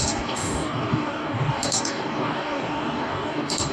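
A few faint computer mouse clicks, some in quick pairs, over a steady low hiss.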